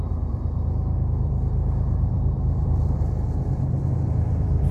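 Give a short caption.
Freight train of double-stack container well cars rolling past at close range, a loud steady low rumble.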